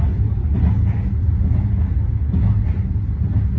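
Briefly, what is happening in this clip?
Steady low rumble of a Standard Gauge Railway passenger train running at speed, heard from inside the carriage.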